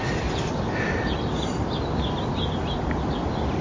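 Small birds chirping in short, scattered calls over a low, steady background rumble.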